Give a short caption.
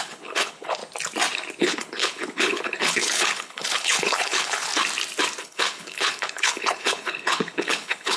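Close-up eating sounds of Chapagetti black bean noodles and spicy kimchi being crunched and chewed: dense, irregular wet mouth clicks.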